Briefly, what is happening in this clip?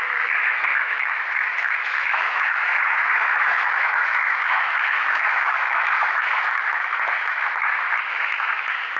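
Audience applauding.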